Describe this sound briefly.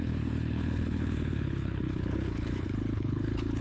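X-Pro Titan 250cc single-cylinder four-stroke dirt bike engine running under way on a trail.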